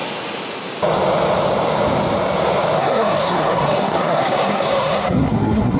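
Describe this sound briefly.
Jet airliner engines running at high power with the rushing roar of jet blast. It comes in several pieces that change abruptly, with a faint engine whine heard in places.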